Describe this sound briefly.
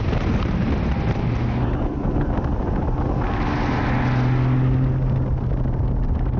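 A Mercury 250 Pro XS outboard drives a bass boat at speed, with wind rushing over the microphone.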